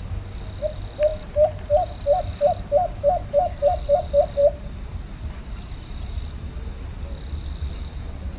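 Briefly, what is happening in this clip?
White-eared brown dove calling.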